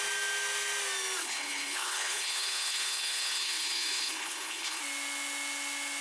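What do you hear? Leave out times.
Truck-mounted crane's engine and hydraulics running with a steady whine, the pitch dipping and rising several times as the hoist and boom work.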